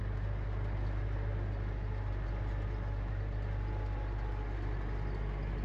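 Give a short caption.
UTB Universal 650 tractor's four-cylinder diesel engine running steadily, heard loud from inside the cab.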